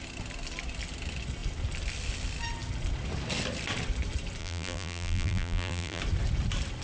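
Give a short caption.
Water from a fountain spout splashing steadily into a concrete trough.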